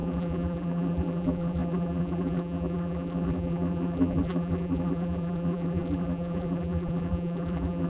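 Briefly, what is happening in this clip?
Steady hum of an idling vehicle engine and air-conditioning blower inside a parked truck's cab, unchanging throughout, with a few faint clicks.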